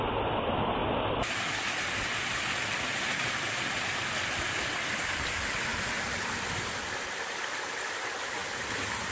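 Waterfall: thin ribbons of water pouring down a mossy rock face into a pool, a steady rush of falling and splashing water. About one and a half seconds in it turns brighter and hissier.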